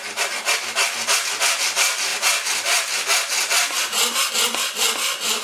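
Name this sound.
file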